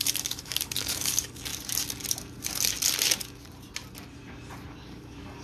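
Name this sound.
card pack wrapper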